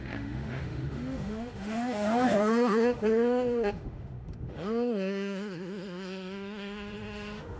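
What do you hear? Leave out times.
Motocross dirt bike engines revving, the pitch climbing and dropping again and again as the bikes accelerate and shift gear, across several short clips.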